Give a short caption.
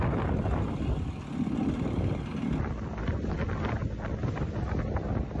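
Heavy wind buffeting the microphone of a Vespa scooter on the move, in gusts that swell and fade, with the scooter's engine and road noise running underneath.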